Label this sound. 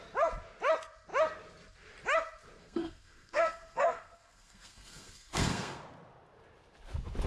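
dog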